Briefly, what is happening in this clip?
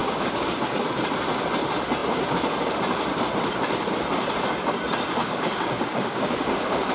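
A VL80K electric locomotive passes at the head of a freight train.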